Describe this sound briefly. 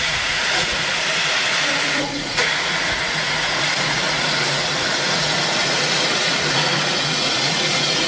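Rio Grande Southern #20, a 4-6-0 steam locomotive, rumbles unevenly as it creeps along.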